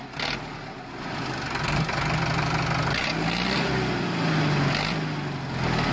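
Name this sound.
thresher motor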